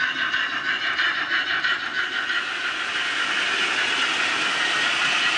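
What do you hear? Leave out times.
OO gauge model trains running on the track: a steady whine from the locomotive motors over the rumble of wheels on rail, the pitch drifting as the trains change speed.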